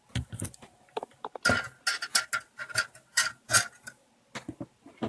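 A quick, irregular series of small clicks and light taps, densest in the middle and stopping just before the end, with a faint steady whine under the busiest part.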